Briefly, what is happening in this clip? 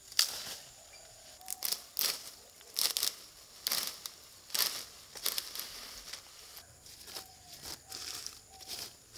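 Leafy branches being pulled down and handled, their leaves rustling with sharp crackles and snaps in irregular bursts.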